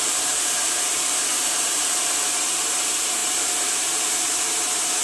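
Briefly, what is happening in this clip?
Handheld hair dryer running steadily: a continuous rush of blown air over a steady motor whine.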